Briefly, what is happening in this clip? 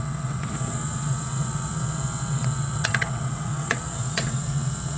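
Small battery-powered makeup-brush cleaning machine spinning with a steady high whine and low hum, with a few light clicks.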